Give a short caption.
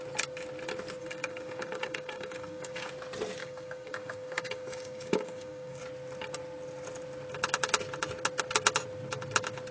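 Small metal clicks and taps of a screwdriver turning screws in an aluminium drill gear housing, coming in quick clusters, over a faint steady hum.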